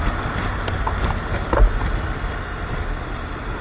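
Honda NC750X's parallel-twin engine running at low road speed under a steady wash of wind noise on the camera microphone, with a single sharp knock about one and a half seconds in.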